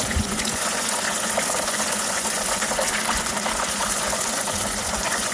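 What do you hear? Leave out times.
Breadcrumbed onion rings deep-frying in hot peanut oil.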